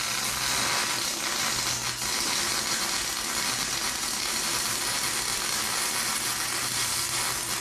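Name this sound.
welder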